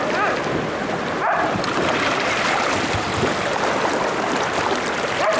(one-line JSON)
{"title": "Oqaluffiup Aqq., Ilulissat, Groenland - sea dog man", "date": "2001-06-20 14:14:00", "description": "rec near the Zion Baptist church on the waterfront. you can hear the sound of water, dogs and a man minding his little boat", "latitude": "69.22", "longitude": "-51.11", "altitude": "3", "timezone": "America/Godthab"}